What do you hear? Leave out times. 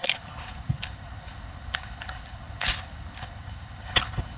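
Small metallic clicks and taps from a brass lock cylinder and its key being handled, scattered and irregular.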